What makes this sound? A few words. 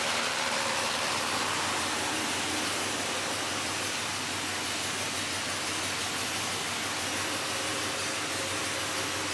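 noise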